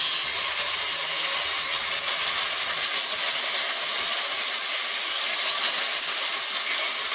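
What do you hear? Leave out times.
Angle grinder with a grinding wheel running continuously, grinding down the steel of an old metalworking file clamped in a vise. A steady, loud high whine with grinding hiss.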